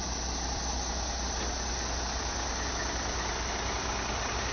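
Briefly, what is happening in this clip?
Vacuum truck running steadily.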